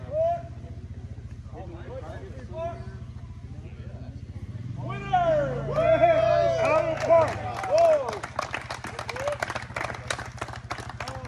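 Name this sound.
chatter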